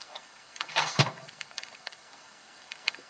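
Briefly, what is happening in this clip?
Handling noise from a clamp meter being moved and clamped around a cable.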